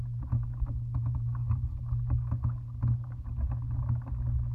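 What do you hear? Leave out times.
Water slapping against a plastic fishing kayak's hull, with many irregular knocks and thumps as the angler moves about in it, over a steady low rumble.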